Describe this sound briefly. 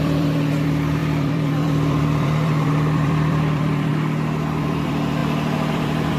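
Diesel tractor engines running at steady high revs under load during a tug-of-war, a constant hum that holds for most of the time.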